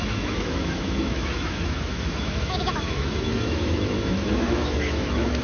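Busy city street ambience: a steady rumble of traffic with scattered voices of passers-by.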